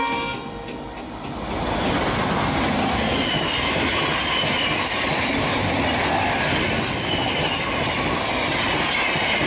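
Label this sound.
passing train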